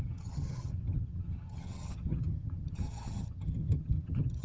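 Sheet line on a Lido 14 sailboat hauled through a block, four pulls in a row each about half a second long, as the crew trims in. Wind rumbles low on the microphone.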